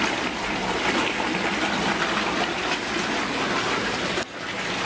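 Water gushing and splashing steadily into a koi pond, with a brief drop in level about four seconds in.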